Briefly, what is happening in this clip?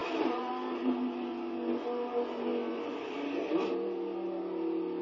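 Supercar engines accelerating hard in repeated runs. The engine pitch climbs and drops again and again with the gear changes, and a few sharp cracks come at some of the shifts. The sound comes from a video played on a screen and picked up again by a phone.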